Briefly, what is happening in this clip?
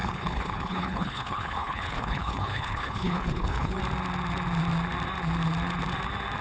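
TM 125 cc two-stroke KZ2 shifter kart engine heard onboard at race pace, its pitch repeatedly rising and falling as it revs up and is shifted or backed off through corners, over a constant low rumble.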